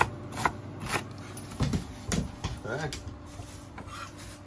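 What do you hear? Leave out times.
Kitchen knife chopping celery on a wooden cutting board.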